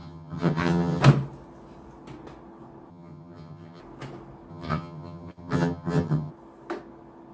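A plastic fuel tank with diesel sloshing inside is set down onto a metal shelf, clunking and scraping, loudest about a second in. Later come a few lighter knocks and clicks as parts are fitted back together by hand.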